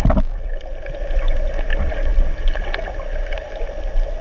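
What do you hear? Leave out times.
Underwater sound picked up by a snorkeler's camera: a steady low rumble with a faint hum.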